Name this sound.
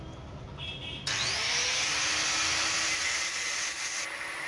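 angle grinder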